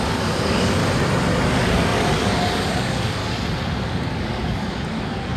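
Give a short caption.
Go-karts running around a track, their motor noise swelling and fading as they pass.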